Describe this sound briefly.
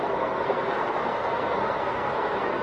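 Steady running noise of a fire engine parked close by.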